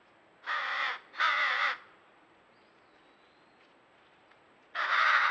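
Crow cawing: two harsh caws in quick succession about half a second in, then a third, longer caw about four and a half seconds in.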